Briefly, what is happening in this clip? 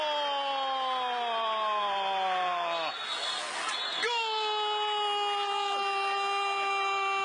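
Football commentator's drawn-out "gol" cry, one long shout.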